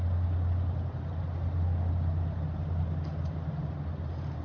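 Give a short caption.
Low, steady vehicle-engine rumble that slowly fades, with a few faint sharp clicks.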